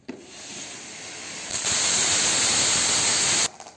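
Lion-shaped crackling fountain firework spraying sparks with a hiss that builds. It becomes much louder and denser for about two seconds, then cuts off suddenly, followed by a few faint crackles.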